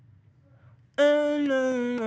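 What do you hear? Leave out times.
A low hum with faint clicking.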